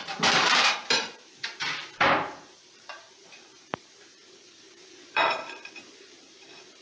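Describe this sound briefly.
Kitchen clatter of a plate and cutlery being handled on a counter.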